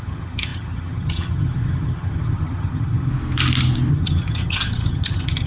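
Alexandrine parakeet biting and chewing on a plastic bottle cap: sharp crackling clicks of beak on plastic, a few at first, then in dense clusters from about three seconds in until near the end, over a low steady hum.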